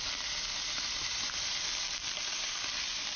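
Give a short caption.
Beef steaks sizzling on a hot grill pan over a portable butane gas stove: a steady frying hiss with a few small crackles.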